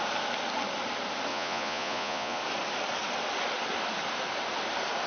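Surf breaking and washing up a sandy beach, a steady even rush with no distinct breaks.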